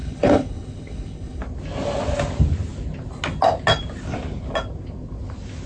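Ceramic bowls and small dishes clinking against each other as they are picked up and gathered onto a tray. There are a handful of sharp clinks, one leaving a short ring, and a brief rustle about two seconds in.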